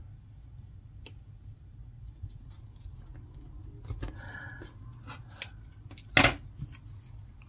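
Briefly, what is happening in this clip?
Small cardstock pieces handled and pressed into place on a craft cutting mat.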